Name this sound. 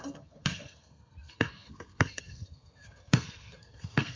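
basketball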